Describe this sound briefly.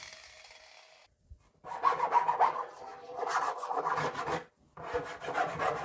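Angle grinder spinning up and cutting through a plastic drum, biting loudest in two long passes.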